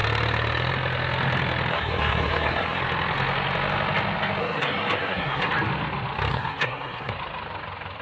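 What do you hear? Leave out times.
A Ford farm tractor's engine running steadily.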